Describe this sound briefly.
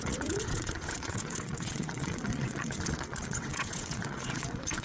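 Trick scooter rolling over street pavement: a steady low rumble from the wheels with many small rattles and clicks.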